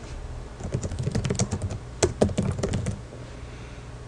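Typing on a computer keyboard: a quick run of keystrokes starting about a second in and lasting about two seconds.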